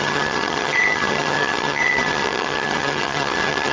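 Two short high beeps about a second apart from an electric oven's touch keypad as it is set to bake again, over a steady hum. A brief knock comes right at the start.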